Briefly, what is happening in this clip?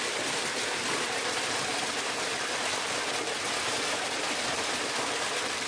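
Steady rush of running water in the koi house's concrete ponds.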